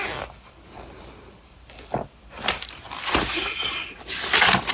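Pages of a paperback picture book being turned and handled: a soft paper swish at the start, then a few short rustles and taps as the book is laid flat and the page smoothed down, the loudest rustle close to the end.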